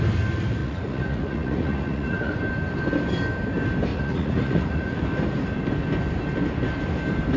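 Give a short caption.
Freight train horn sounding three blasts.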